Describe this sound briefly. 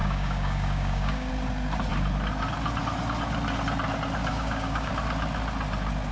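Old tracked excavator's diesel engine running steadily with a low, even note.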